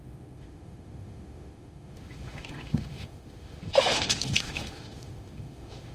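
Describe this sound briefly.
Water splashing and sloshing around a large carp as it is let go by hand in shallow water.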